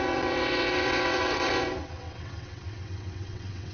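Diesel freight locomotive's horn blowing one long, loud, steady blast that cuts off about two seconds in. The low rumble of the passing locomotives goes on after it.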